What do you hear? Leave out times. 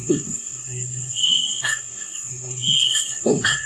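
Marker strokes and soft taps on a whiteboard.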